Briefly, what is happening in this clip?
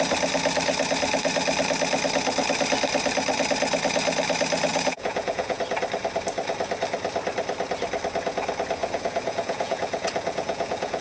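Handmade model saddle steam engine, freshly overhauled, running at a fast, even beat.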